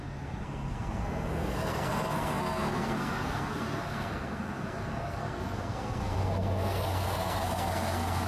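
Road vehicles driving past. One passes about one and a half seconds in, and a louder one about six seconds in carries a steady low engine hum.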